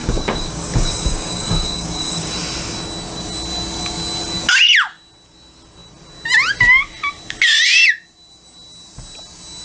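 Blanket rustling over a steady background hum, which cuts out suddenly about halfway. After it come three short, high-pitched toddler squeals with gliding pitch, about a second apart.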